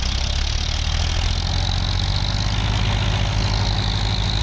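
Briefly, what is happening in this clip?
Massey Ferguson 240 tractor's three-cylinder diesel engine running under load as it pulls another tractor on a chain.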